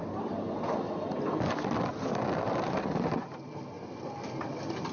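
Rattling rumble of a plastic security tray rolling along conveyor rollers, loudest for about two seconds in the middle, over a steady background hubbub.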